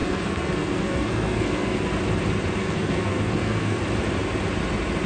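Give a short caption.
Boat engine running steadily under way at constant speed, mixed with the rush of water and wind.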